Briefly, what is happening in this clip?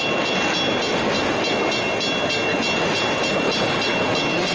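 A long freight train of autorack cars rolls past with a steady rumble of wheels on rail, a high steady squeal and rapid clicking from the wheels.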